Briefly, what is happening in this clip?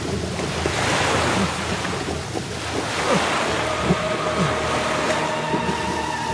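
Heavy rushing, churning floodwater pouring into and swirling around a metal ship compartment, a steady loud wash of water noise.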